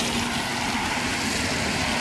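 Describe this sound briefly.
Steady rain.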